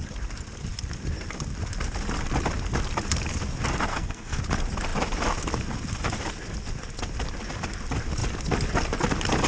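Specialized Stumpjumper mountain bike descending a rough dirt trail at speed: wind buffets the microphone while the tyres roll over the ground and the bike rattles with frequent sharp knocks.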